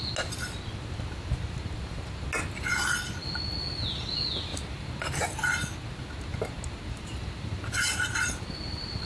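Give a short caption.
Metal utensil clinking and scraping against metal camp cookware.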